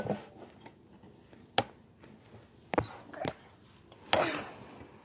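A few sharp knocks and clatters a second or so apart, then a louder rustling scuffle about four seconds in: handling noise as someone reaches up to grab a cat.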